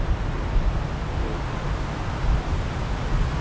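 Wind buffeting the microphone: a steady low rumble over a noisy hiss, with brief stronger gusts about a second in and again past the middle.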